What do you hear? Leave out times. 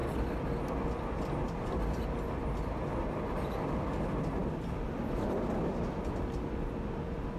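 Tobu 30000 series electric train heard from inside the motor car while running between stations: a continuous rumble of wheels on rail.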